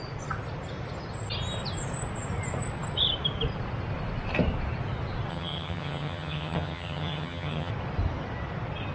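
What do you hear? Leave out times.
Songbirds chirping and singing in short phrases over steady low background noise, with a few sharp knocks.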